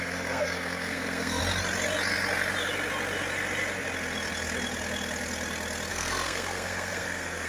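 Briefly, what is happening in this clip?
JCB 3CX backhoe loader's diesel engine running steadily while the loader is worked and the machine moves, its note shifting up and down a few times.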